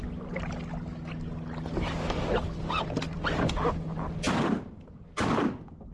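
Shotgun fired twice about a second apart, each shot a sharp loud crack with a fading tail; a third shot follows right at the end.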